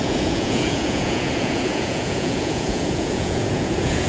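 Fishing reel on a beach-casting rod being wound steadily to take up slack and tighten the line to the lead, giving a continuous mechanical rumble that starts as the winding begins.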